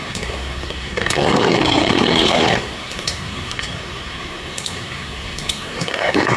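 Laptop keyboard typing and mouse clicks, a scatter of light clicks over a low hum. About a second in, a louder rushing noise lasts about a second and a half, and a similar one starts near the end.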